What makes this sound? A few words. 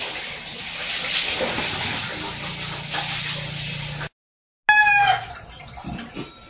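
rooster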